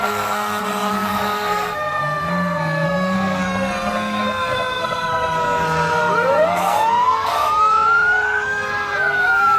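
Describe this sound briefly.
Several fire truck sirens sounding at once, their pitches overlapping: long, slowly falling wails.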